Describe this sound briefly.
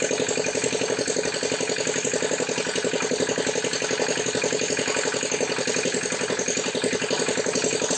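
A small engine running steadily with a rapid, even chugging beat.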